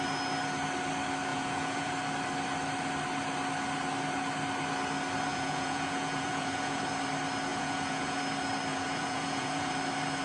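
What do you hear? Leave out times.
Tineco iFloor 3 wet-dry floor washer running its self-cleaning cycle: the vacuum motor runs steadily, drawing the cleaning water up through the extractor tube into the dirty-water tank.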